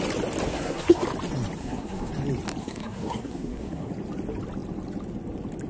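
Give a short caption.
Sea water lapping and sloshing against a rocky breakwater in a steady wash.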